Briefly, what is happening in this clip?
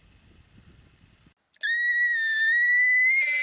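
Alpaca calls.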